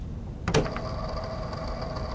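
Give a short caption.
A few scattered soft knocks.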